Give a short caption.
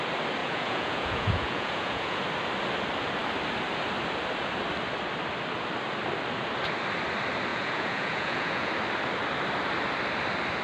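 Steady rushing of a shallow river flowing over stones.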